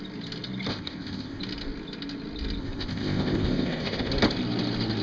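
Electric drive motor of a homemade battery-powered mini bulldozer whining steadily as it pushes into a pile of dirt. About three seconds in its pitch drops and a lower hum joins, and there is a sharp click near the end.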